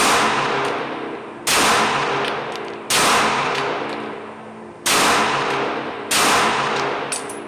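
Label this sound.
pistol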